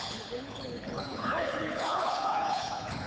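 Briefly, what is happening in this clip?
A basketball being dribbled and bouncing on a hardwood gym floor during play, with players' and spectators' voices, all echoing in a large gym.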